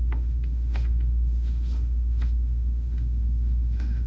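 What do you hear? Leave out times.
A steady low hum with a few faint clicks and taps over it, scattered through the pause.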